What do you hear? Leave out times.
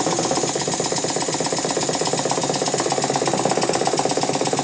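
Antique brass single-cylinder slide-valve model steam engine running fast on compressed air. It starts abruptly and settles into a steady, rapid rattling beat. The rattle comes from worn parts moving around, with play in the big end that needs adjusting.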